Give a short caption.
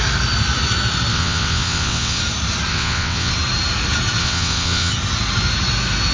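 Electric angle grinder running steadily with a high motor whine, its disc worked against a motorcycle alloy wheel.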